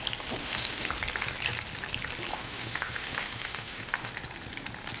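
Batter-coated quail pieces deep-frying in hot oil, a steady crackling sizzle, as they are stirred and scooped out with a wire spider strainer once fried through.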